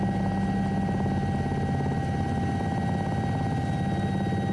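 Airliner engines heard inside the cabin during landing: a loud, steady drone with several steady whining tones above it.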